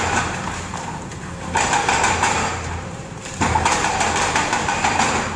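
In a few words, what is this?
hydraulic breaker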